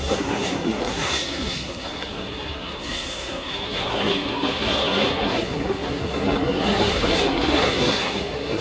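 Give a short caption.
Subway train running on elevated track, a steady rumble with wheels clacking over rail joints. A thin, high wheel squeal comes and goes as it takes a curve.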